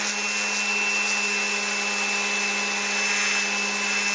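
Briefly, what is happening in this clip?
Electric power sander running steadily against carved wood, a steady motor whine over a hiss of sanding.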